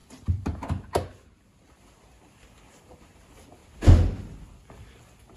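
A door thudding shut about three and a half seconds in, the loudest sound, with a short ringing decay. It follows a few quick knocks and clatters about a second earlier, and a light click comes near the end.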